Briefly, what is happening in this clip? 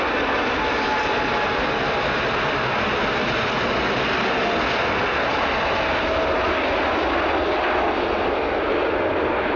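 Boeing 747's four jet engines at takeoff thrust during the takeoff roll and liftoff: a loud, steady jet noise with a high fan whine.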